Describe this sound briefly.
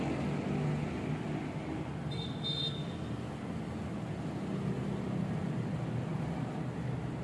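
Steady rumble of road traffic passing, swelling and easing.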